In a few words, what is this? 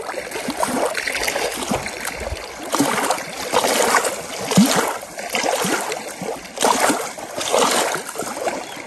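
water waves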